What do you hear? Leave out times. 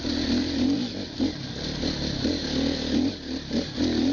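Dirt bike engine revving up and down in short bursts as it rides a rough, rocky trail, with a steady hiss over it and scattered knocks as the bike jolts over stones.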